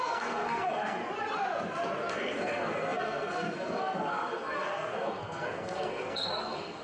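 Players shouting and calling to each other on a football pitch, with the thud of the ball being kicked. Short blasts of a referee's whistle sound near the end.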